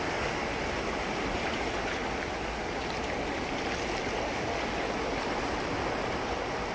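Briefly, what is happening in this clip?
Small Mediterranean waves breaking and washing onto the beach.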